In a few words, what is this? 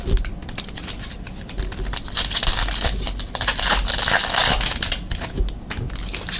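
foil wrapper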